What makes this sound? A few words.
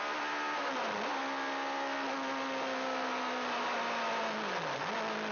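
car engine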